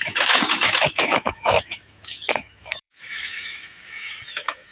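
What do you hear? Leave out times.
Plastic spice packet crinkling and rustling as it is handled, with quick clicks and taps of kitchen items.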